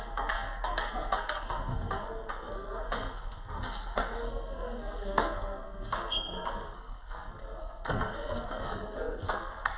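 Table tennis rally: the ball clicking off penhold bats and the table in a quick, even run of hits, two or three a second. There is a brief high squeak about six seconds in.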